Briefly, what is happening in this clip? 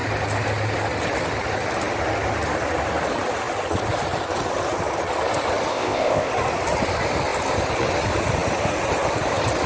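Steady rushing splash of lake fountain jets spraying water up, with people's voices in the background.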